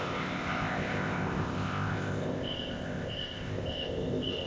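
Small motor scooter engines running as the scooters approach, with one engine's pitch rising near the end. A short high chirp repeats about twice a second through the second half.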